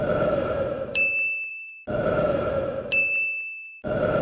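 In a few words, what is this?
burp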